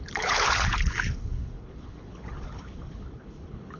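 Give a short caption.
A mallard quacking: scattered calls.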